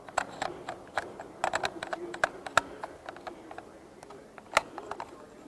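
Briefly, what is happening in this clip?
Irregular small clicks and taps of a Canon T6i DSLR body and its adapter parts being handled and fitted together, a few sharper clicks standing out.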